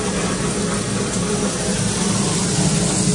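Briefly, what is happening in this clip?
Steady low hum of commercial kitchen equipment.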